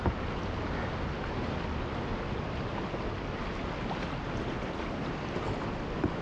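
Steady rush of river water below a dam drop, with two short knocks, a small one about half a second in and a louder one near the end.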